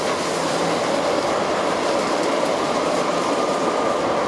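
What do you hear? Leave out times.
Wagons of a long welded rail freight train rolling past close by.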